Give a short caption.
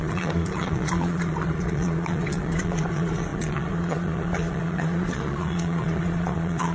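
Husky crunching and chewing raw cucumber slices from a bowl: scattered crisp crunches over a steady low hum.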